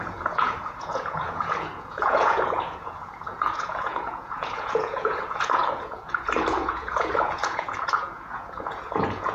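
Wet white screeding-putty mix being stirred in a plastic bucket, making irregular wet strokes about once a second.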